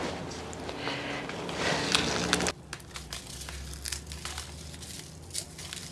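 Dried guajillo and ancho chiles being torn open by hand and deveined: the brittle skins crinkle and crackle, denser at first and then as scattered crackles.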